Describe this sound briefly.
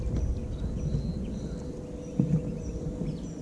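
Wind buffeting the microphone in an uneven low rumble, with a couple of louder gusts, over faint high chirping calls.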